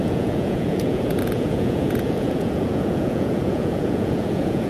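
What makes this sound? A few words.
river rapids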